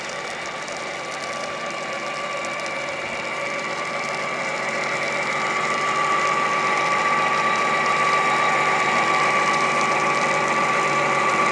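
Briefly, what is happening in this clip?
Small electric pump and fan motors of radio-controlled fire-fighting models running steadily with a high whine as they pump and spray water.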